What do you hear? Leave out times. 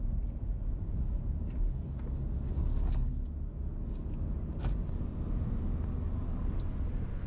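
Car cabin noise while driving: a steady low rumble of the engine and tyres on the road, with a few faint clicks.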